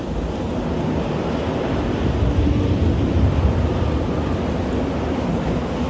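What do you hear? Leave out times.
Ambient sound-design soundscape: a steady low rumbling noise, like wind and surf.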